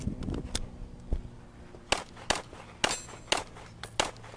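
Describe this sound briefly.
Springfield XD(M) pistol fired rapidly in quick pairs of shots on a practical-shooting stage, with short pauses as the shooter moves between positions.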